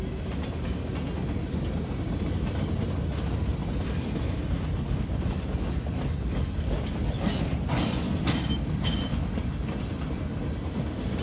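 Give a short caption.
Freight train of boxcars rolling past with a steady rumble and clatter of wheels on the rails.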